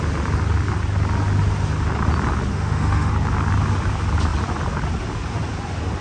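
Steady low rumble of a Seine tour boat's engine, heard on board.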